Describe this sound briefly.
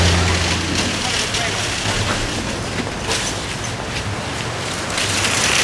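Parking-lot traffic ambience: a steady wash of road and vehicle noise.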